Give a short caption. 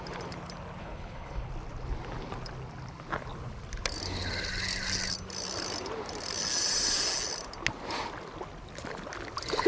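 Spinning reel being cranked in spurts, its gears whirring, as line is wound in on a hooked striped bass. Scattered knocks and clicks of handling between the spurts.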